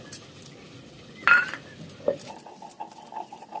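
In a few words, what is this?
grinding stone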